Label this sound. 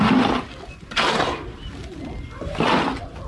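concrete pouring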